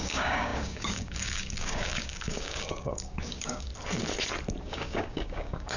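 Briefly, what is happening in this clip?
Close-up eating sounds: chewing and wet mouth smacks over handfuls of saucy egg fried rice and chicken Manchurian, as irregular clicks and squelches, with sticky squishing as a bare hand gathers the rice.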